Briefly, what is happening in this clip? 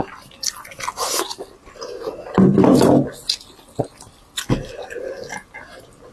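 Close-up eating sounds: chewing and biting into braised sheep's head meat, with wet tearing as gloved hands pull pieces apart. Irregular bursts.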